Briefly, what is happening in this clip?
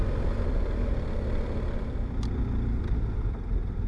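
BMW R 1250 GS Adventure's boxer-twin engine running steadily at low road speed, heard from on the bike with wind and tyre noise.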